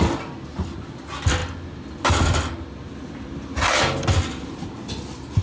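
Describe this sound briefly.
Furnace blower assembly's sheet-metal housing being slid out of its compartment and set down.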